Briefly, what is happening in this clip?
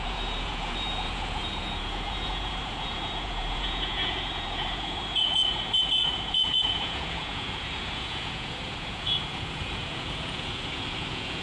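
Ambulance siren sounding loudly.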